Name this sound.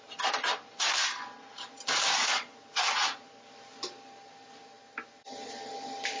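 welding magnets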